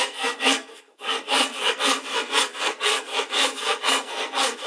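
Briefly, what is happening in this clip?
Handsaw cutting through a wooden board in quick, steady back-and-forth strokes.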